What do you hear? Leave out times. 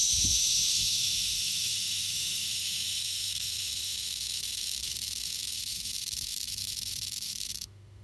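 Cicada calling up close: a loud, high, buzzing drone that swells to a peak, eases off.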